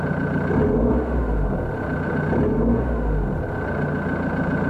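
Exhaust of a Ford Mondeo ST TDCi's 2.2-litre four-cylinder turbodiesel, remapped and fitted with a front decat and stainless twin-exit exhaust. It is blipped twice, about one and three seconds in, then settles to a steady idle.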